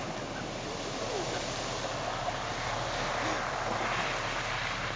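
Hummer H2 driving fast through a deep muddy puddle: a loud, continuous rush of mud and water spraying and splashing, over the steady drone of the engine.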